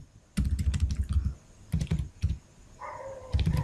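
Keystrokes on a computer keyboard as code is typed into an editor: an irregular run of quick clicks, pausing briefly before a last few near the end.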